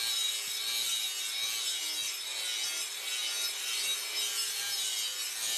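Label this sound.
angle grinder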